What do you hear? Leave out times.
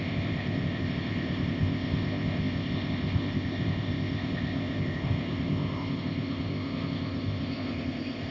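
Diesel locomotive sounds.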